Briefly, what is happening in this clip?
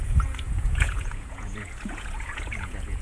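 Hands sloshing and splashing in shallow muddy water while groping along the bottom for fish, with a few short splashes.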